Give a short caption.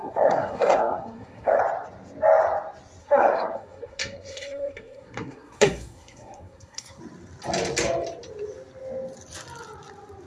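A dog barking in a kennel room.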